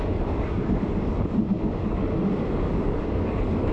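Passenger train running along the line: a steady rumble of the moving carriage, with a few faint clacks of the wheels.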